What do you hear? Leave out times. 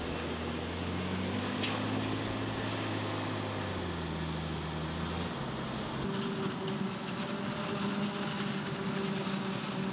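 Heavy farm machinery engines running steadily: tractors at a silage clamp while a trailer tips its load of chopped maize.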